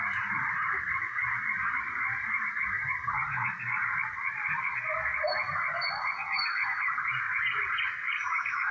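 A dense, continuous chorus of frogs croaking. A nightingale's short, clear whistled notes ring out above it in the second half.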